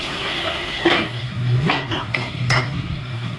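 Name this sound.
spoon and pot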